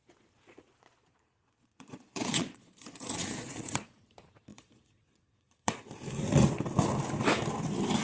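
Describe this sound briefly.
Utility knife slitting packing tape along a cardboard box.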